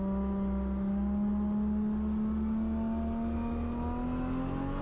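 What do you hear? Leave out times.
Kei van engine heard from inside the cabin while driving, its note climbing slowly as the van accelerates.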